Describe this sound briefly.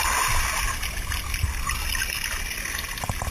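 Steady low wind rumble on a GoPro's microphone, with scattered knocks and clicks from a climber's gloved hands and clipped gear against the rock and steel cable of a via ferrata, and a few brief louder rustles.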